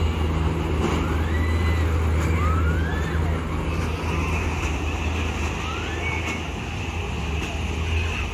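Funfair ghost-train ride running: a loud steady low hum, with short high-pitched wails that rise and fall, recurring every second or so and thinning out in the second half.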